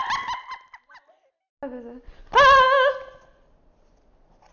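A woman laughing loudly, then after a short cut a brief low vocal sound and a long, high, wavering vocal call, fading to faint room noise.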